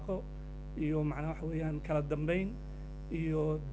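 A man talking, with a steady low electrical mains hum running under his voice throughout.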